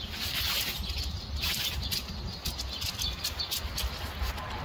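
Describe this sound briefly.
Nylon tent fabric rustling and crinkling in scattered bursts as the tent's poles are pulled out and the tent is collapsed, over a steady low rumble.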